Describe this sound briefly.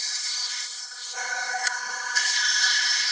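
Electric wet tile saw running with a steady whine while an agate nodule is pushed through its blade.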